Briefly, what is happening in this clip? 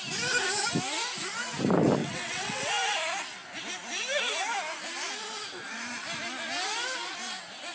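Radio-controlled off-road buggy driving on a dirt track, its motor revving up and down quickly as it accelerates and slows through the corners and jumps.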